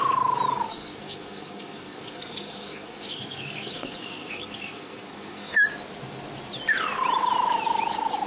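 A person whistling an imitation of a woodland kingfisher's call, twice: a sharp high note dropping into a long descending trill. A sharp click falls between the two calls, and small birds chirp faintly behind.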